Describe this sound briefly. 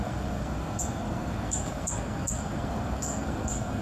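A bird chirping, a quick run of about nine short, high, falling chirps over a steady hiss.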